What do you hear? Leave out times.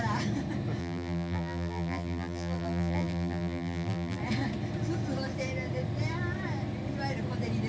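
Amphibious duck-tour bus afloat, its engine running with a steady low drone as it cruises on the river, with passengers' voices chatting over it.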